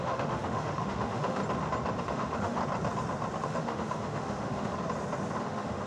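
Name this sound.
construction machinery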